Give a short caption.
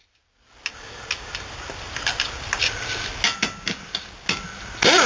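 Pneumatic impact wrench run in short bursts to spin the already-loosened lug nuts off a truck's front wheel, each burst winding down in pitch when the trigger is released. Metal clinks come between the bursts as the nuts and tool are handled.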